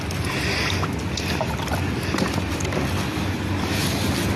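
Bare hands kneading wet flour bait dough on concrete, giving soft squishes and faint clicks with one sharp click about two and a half seconds in, over a steady low background rumble.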